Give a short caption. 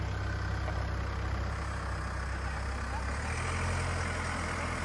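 Jeep truck engine running at low revs as the truck crawls up steep rock, its note rising and easing with the throttle.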